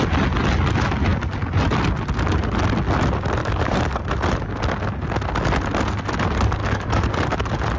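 Wind rushing and buffeting over the microphone of a moving Honda Gold Wing motorcycle, over a steady low hum from its flat-six engine.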